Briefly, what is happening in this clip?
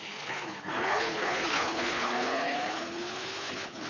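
Ford Mustang RTR Spec 5-D drift cars revving hard, engine pitch swinging up and down again and again as the throttle is worked, with squealing tyres sliding on the asphalt.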